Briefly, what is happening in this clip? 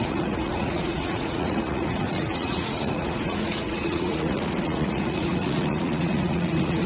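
Automatic screen printing and cold foil stamping production line running: a steady, dense mechanical noise with a low steady hum.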